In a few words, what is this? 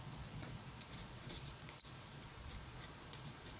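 file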